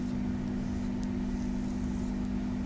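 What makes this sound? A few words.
massage scraper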